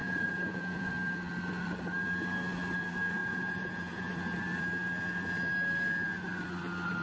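Hyundai Robex 80-7 hydraulic excavator running under load: a steady diesel hum with a high whine over it that climbs slightly in pitch at the start and drops away near the end.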